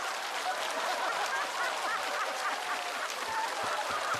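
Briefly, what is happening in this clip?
Studio audience laughing and applauding, many voices laughing over steady clapping.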